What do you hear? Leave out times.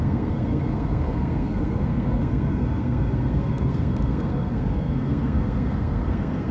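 Airbus A320 jet engines heard from inside the cabin, spooling up for takeoff.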